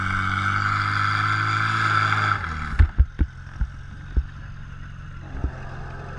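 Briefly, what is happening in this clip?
Portable fire pump's engine running fast.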